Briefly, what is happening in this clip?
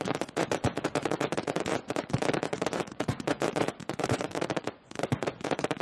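Fireworks display: aerial shells and low-level comets fired in quick succession. Their bursts and crackling stars run together into a dense, continuous crackle, with many sharp bangs throughout.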